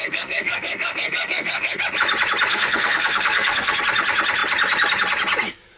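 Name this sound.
hacksaw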